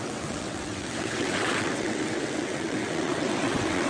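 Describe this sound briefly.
Small sea waves breaking on a sandy beach, with foam washing up and running back over the wet sand in a steady rush of surf.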